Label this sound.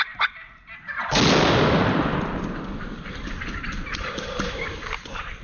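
turkey, shotgun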